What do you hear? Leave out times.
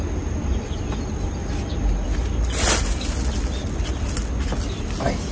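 Outdoor ambience: wind rumbling on the microphone, with a thin, steady high-pitched insect drone.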